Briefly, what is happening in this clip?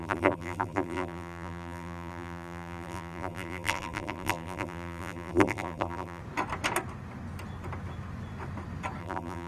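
Irregular metal clicks and clinks, some in quick clusters, as an aftermarket horn and its steel mounting bracket are handled and fitted onto a bolt on a car's radiator support, over a steady low hum.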